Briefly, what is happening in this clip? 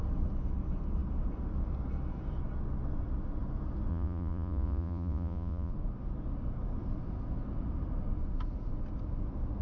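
A moving vehicle heard from inside its cabin: steady engine and road noise, a continuous low drone.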